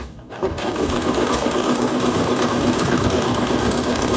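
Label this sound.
embroidery machine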